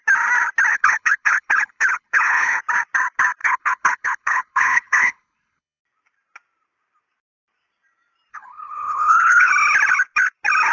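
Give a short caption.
Female red junglefowl calling in two bouts of quickly repeated, broken cackling notes.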